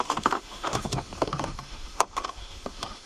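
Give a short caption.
Irregular knocks, clicks and rustles of a caught fish being handled and laid out for measuring on a kayak.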